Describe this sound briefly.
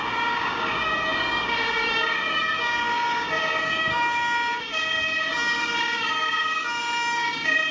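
Two-tone sirens (Martinshorn) of German fire engines on an emergency run, alternating between a high and a low note.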